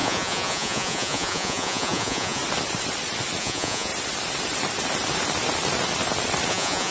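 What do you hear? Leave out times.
Heavy rain falling steadily, an even hiss that swells and eases a little.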